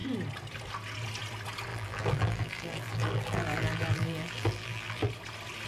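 Kitchen tap running into a stainless steel sink, the stream splashing over raw chicken pieces as they are rinsed by hand in a frying pan, with a few sharp knocks.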